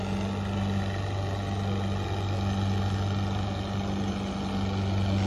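An engine running steadily: a low, even drone that holds the same speed throughout.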